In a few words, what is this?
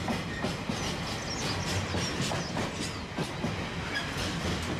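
freight train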